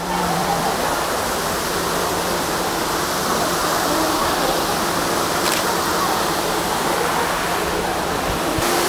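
Waterfall pouring steadily, a constant rush of falling water with a faint steady hum underneath.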